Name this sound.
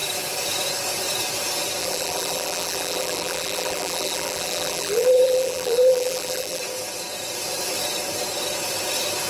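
owl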